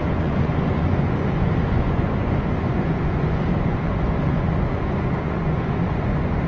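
Long freight train of open wagons rolling along the track: a steady rumble of wheels on rail with a low hum underneath.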